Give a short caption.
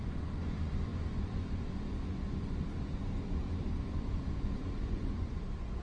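Automatic car wash machinery heard from inside the car: a steady low motor hum and rumble.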